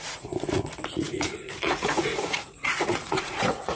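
Cardboard box and packaging handled by hand: scattered rustling, scraping and light knocks as the scale is lifted and tilted in its box, with one sharper knock just before the middle.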